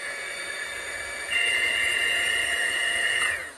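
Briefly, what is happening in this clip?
Electric hand mixer running with its wire beaters in a glass bowl of egg whites and sugar, whipping meringue.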